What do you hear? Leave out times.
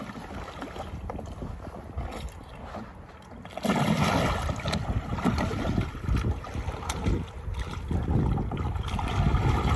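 Water splashing and sloshing around a capsized sea kayak as it is rolled back upright.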